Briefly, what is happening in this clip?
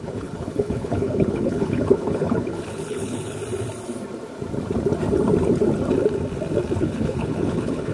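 Scuba diver breathing underwater through a demand regulator.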